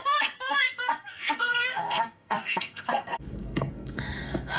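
A baby laughing in quick, high-pitched, repeated giggles for about three seconds, then cutting off abruptly.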